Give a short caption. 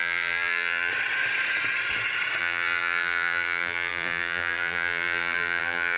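DCC sound decoder in a model Western diesel-hydraulic locomotive playing its twin diesel engines working as the train pulls away, heard through the model's small speaker with a squealing edge.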